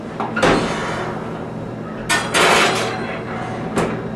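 Kitchen oven door opening with a sharp clunk about half a second in. In the middle comes a longer metallic rattling scrape as the glass baking dish of catfish goes onto the oven rack, and near the end a light knock as the door is swung back up.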